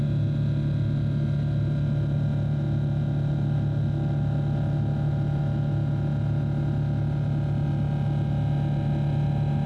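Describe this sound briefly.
Cabin noise of a Boeing 777-300ER climbing out, heard at a window seat beside its GE90-115B engine: a loud, steady drone with a deep hum and several steady higher whining tones from the engine.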